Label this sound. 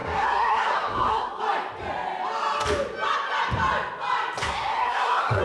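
crowd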